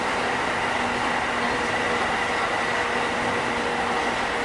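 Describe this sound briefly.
Running sound of a JR 205 series 5000 subseries electric train with Toyo IGBT VVVF traction equipment: a steady rumble of wheels on rail with a faint whine held at constant pitch.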